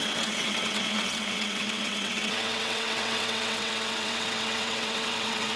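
Electric mini food chopper running, its blades grinding raw white fish fillets into paste: a loud, steady motor whine and hum that switches on abruptly and cuts off at the end. The motor's note changes slightly about two and a half seconds in.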